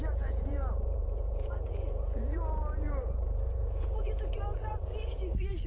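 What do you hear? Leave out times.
Young people talking close to the camera microphone in a foreign language, over a steady low rumble on the microphone.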